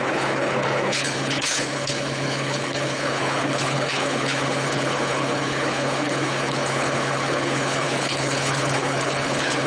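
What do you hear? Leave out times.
Steady hum and rush of a coal forge's air blower, with sharp metal clanks as the iron frame is worked in the fire with tongs.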